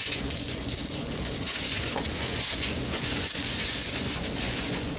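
Plastic bubble wrap crinkling and crackling irregularly as hands pull it off and unwrap a small cordless-phone charger base and adapter.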